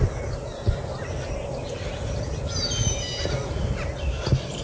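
Outdoor ambience: a steady low rumble with a few soft knocks, and a short bird call lasting about half a second about three seconds in.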